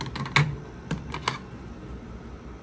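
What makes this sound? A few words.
clicks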